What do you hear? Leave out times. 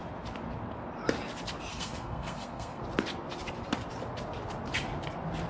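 Tennis rally on a hard court: sharp pops of ball on racket strings and ball bounces.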